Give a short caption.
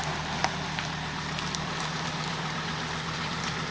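An engine idling steadily, with scattered light clicks and ticks over the hum.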